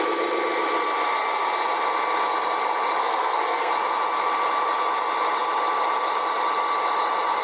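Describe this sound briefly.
Electric motors and gearboxes of radio-controlled tracked dump carriers whining steadily.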